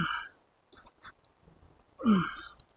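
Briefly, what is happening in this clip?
A man's heavy effort breathing through slow prone leg curls.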